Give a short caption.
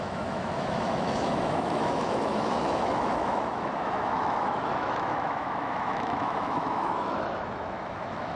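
Steady traffic on a dual carriageway: lorries and cars passing one after another, tyre and engine noise swelling and fading as each goes by.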